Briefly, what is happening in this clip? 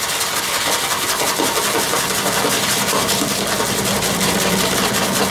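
Damp shaving brush swirled over a puck of Haslinger sage shaving soap in a bowl to load it: a steady wet, scratchy rubbing of bristles on soap.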